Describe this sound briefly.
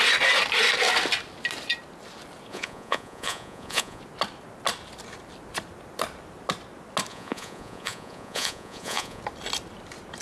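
Bow saw cutting through a dead tree limb in two long runs of rapid strokes.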